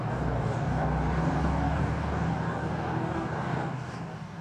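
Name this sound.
truck engine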